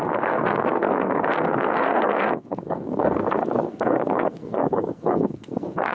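Wind buffeting the microphone: a steady rush for about the first two and a half seconds, then breaking up into irregular gusts with brief lulls between them.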